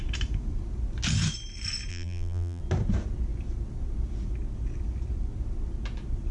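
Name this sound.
impact driver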